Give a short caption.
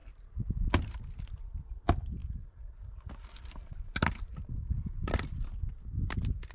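Small axe chopping firewood on the ground.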